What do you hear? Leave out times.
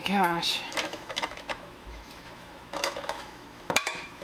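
Plastic parts of a food mill attachment on a stand mixer squeaking, knocking and clicking as the attachment is twisted apart and its strainer screen is pulled off.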